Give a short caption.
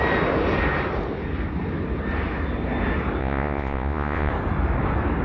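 Qantas Boeing 747-400 taking off and climbing out: the four jet engines at takeoff thrust make a loud, steady roar, with a high whine that slowly falls in pitch as the jet passes and moves away.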